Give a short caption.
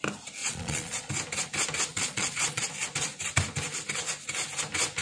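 Soft brush scrubbing back and forth over the solder side of a printed circuit board, cleaning the freshly resoldered joints.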